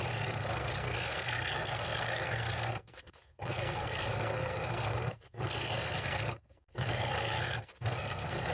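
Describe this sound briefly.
Scroll saw running and cutting through thin wood: a steady buzz and rasp from the reciprocating blade, cut off briefly several times.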